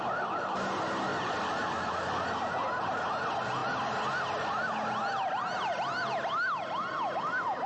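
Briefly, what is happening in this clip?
Police car sirens in a fast yelp, several overlapping.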